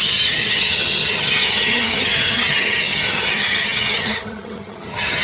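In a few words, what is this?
spray foam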